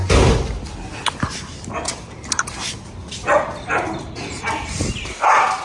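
A dog barking several times, with a few short clicks in between.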